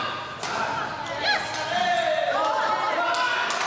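Badminton rally in an echoing hall: sharp racket strikes on the shuttlecock, one at the start, one just over half a second in and two more near the end, with a brief squeak about one and a half seconds in.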